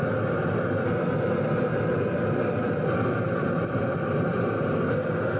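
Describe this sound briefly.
Commercial gas wok burner running at high flame under a wok of boiling spicy seafood broth, a loud steady rush with the broth bubbling.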